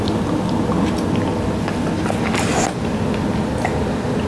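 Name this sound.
eating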